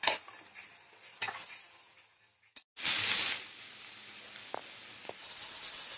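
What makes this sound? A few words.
frying pan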